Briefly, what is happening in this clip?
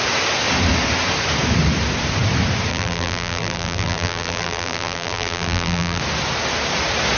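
Steady rain falling.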